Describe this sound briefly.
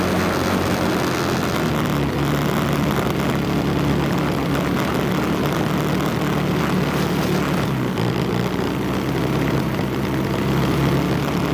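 Four-wheeler (ATV) engine running steadily at cruising speed.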